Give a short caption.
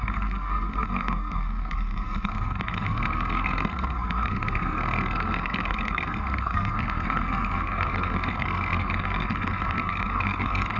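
Four-wheeler (ATV) engine running steadily under way, heard from on board the moving machine.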